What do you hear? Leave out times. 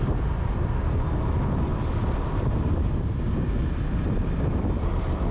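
Steady vehicle running noise with wind rumbling on the microphone, as when riding along.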